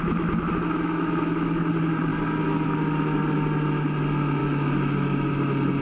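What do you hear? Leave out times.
Sport motorcycle engine running steadily at motorway cruising speed, with wind rushing past.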